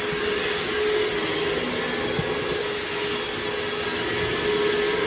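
Robot vacuum cleaner running, a steady hum with an even hiss.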